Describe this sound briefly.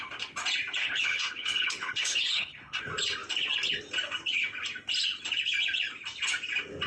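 Several pet budgerigars chattering and chirping together in a continuous, dense warble.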